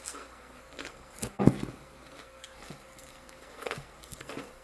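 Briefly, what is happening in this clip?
Close-up eating sounds: chewing, with small wet clicks as a whole roast chicken is torn apart by hand.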